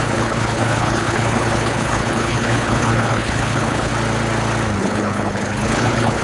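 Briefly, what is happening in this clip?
Briggs & Stratton 6 hp, 190 cc single-cylinder engine on a Scotts by Murray push mower running steadily on its rebuilt replacement carburetor.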